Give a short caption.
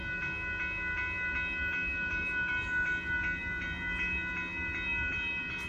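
Railroad grade-crossing warning bell ringing in a rapid, even rhythm, with a low steady rumble underneath.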